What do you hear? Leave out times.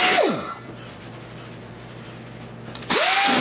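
Air-powered sander spinning a shrinking disc against a steel body panel.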